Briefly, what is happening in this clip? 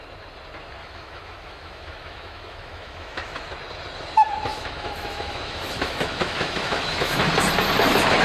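SECR C class 0-6-0 steam locomotive No. 592 approaching with a train.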